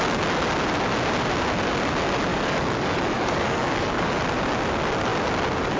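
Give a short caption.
Honda NC750 motorcycle being ridden along a road: a loud, steady rush of wind and engine noise on the bike-mounted camera's microphone.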